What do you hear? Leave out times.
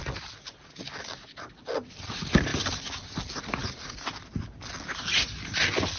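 Soft, irregular rustling and crinkling of a glossy paper CD booklet as its pages are handled and turned by a gloved hand.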